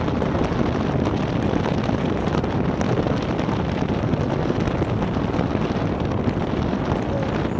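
Steady rush of wind buffeting the microphone, mixed with water rushing past the hull of a Maxi 72 racing yacht under sail.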